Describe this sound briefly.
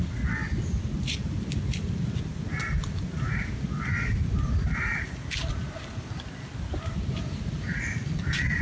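Crows cawing in runs of short repeated calls, over a faint low rumble, with a few sharp clicks.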